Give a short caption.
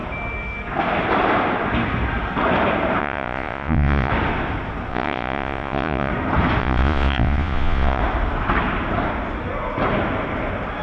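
Padel ball struck by rackets and bouncing off the court's glass walls in a large, echoing indoor hall.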